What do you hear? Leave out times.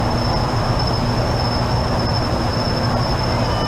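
Steady high-pitched cricket trill over a low hum.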